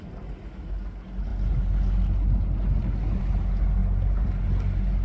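Wind buffeting the phone's microphone on an open boat, a low, uneven rumble that grows louder about one and a half seconds in.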